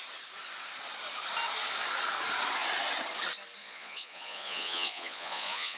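Radio-controlled model off-road cars racing, a high whirring of motors and tyres that swells as they pass and dips about three and a half seconds in.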